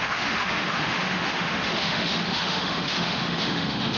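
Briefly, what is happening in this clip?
Audience applauding steadily: a dense, even patter of many hands that holds at one level throughout.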